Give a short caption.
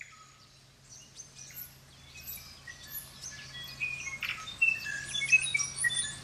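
Nature soundscape fading in: many birds chirping and calling.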